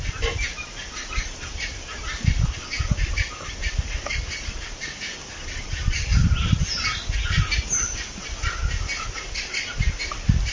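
A knife scraping the scales off a small fish on a wooden board, in quick, irregular scratchy strokes, with a few low thumps.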